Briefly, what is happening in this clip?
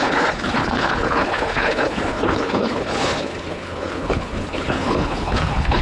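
Mountain bike descending a dirt singletrack: tyres rolling over dirt and dry leaves, with the bike rattling and knocking over roots and rocks in a steady stream of short clatters.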